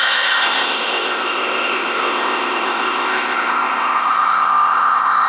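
S scale model diesel locomotive's sound system blowing its horn, which stops under a second in. A steady diesel engine rumble follows, along with the running noise of the train rolling along the track.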